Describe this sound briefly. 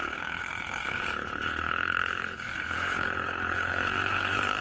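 Off-road racing motorcycles racing, their engines revving up and dropping back again and again as riders work the throttle and shift gears.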